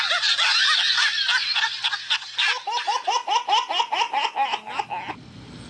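Loud, hearty laughter, dense at first, then a fast run of 'ha-ha-ha' pulses, about five a second, that cuts off suddenly near the end.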